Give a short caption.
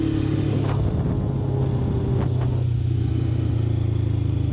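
Sport quad's single-cylinder engine running loud under way, its pitch falling as it slows.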